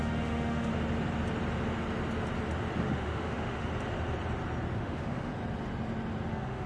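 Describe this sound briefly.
Dodge 2500 pickup's 12-valve Cummins 5.9-litre inline-six turbo diesel droning steadily under load while towing a heavy bulldozer, heard from inside the cab with tyre and road noise.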